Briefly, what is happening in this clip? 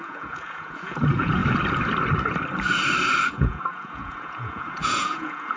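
Scuba regulator breathing underwater.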